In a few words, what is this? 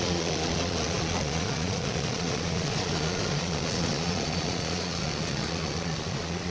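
rumble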